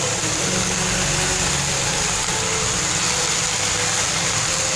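Steady hum of an electric glass-top cooktop with faint sizzling from the pan of shallots, chillies and tomato as fresh coriander and mint leaves go in on top.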